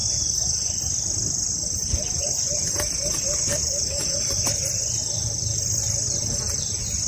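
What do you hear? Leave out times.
A steady, high-pitched chorus of crickets and other insects.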